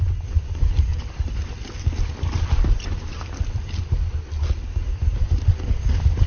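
Mountain bike clattering over a rough trail on a descent, with a steady stream of irregular knocks and rattles, under heavy wind rumble on the microphone. Near the end the high clatter suddenly drops away.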